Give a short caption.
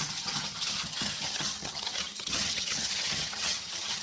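Clear plastic shrink-wrap being pulled off and crumpled in the hands: a long stretch of dense crinkling and crackling.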